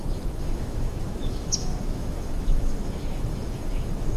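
Open marsh ambience: a low, steady rumble of wind noise with a few short, high bird chirps scattered through it, the clearest about two seconds in.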